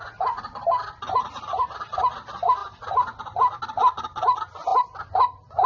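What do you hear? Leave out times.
White-breasted waterhen (ruak-ruak) calls played as a bird lure.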